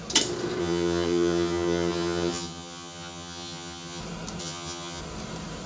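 Seal bar of an L-bar shrink sealer clacking down onto polyolefin shrink film, then a steady buzz for about two seconds while the seal is made, cutting off suddenly. A steady low machine hum from the shrink system runs underneath.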